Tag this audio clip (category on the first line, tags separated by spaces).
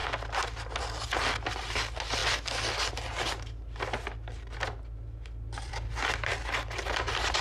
Sound effects > Objects / House appliances
cut paper scissor stationary tear